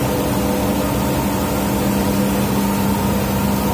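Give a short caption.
A rice color sorter and its belt-driven feed line running steadily, giving a continuous machine hum of several held tones over a dense hiss.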